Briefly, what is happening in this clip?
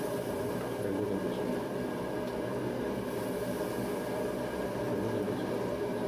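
A steady mechanical hum and rumble carrying a few constant tones, with no breaks or sudden events.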